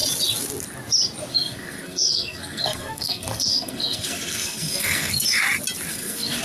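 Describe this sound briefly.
Dry sand-cement pots crushed and crumbled by hand: gritty crunching with sand trickling through the fingers.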